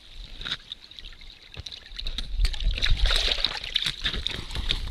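Water splashing and streaming off a large pike as it is hauled up out of a hole in the ice. The splashing and trickling sets in about two seconds in.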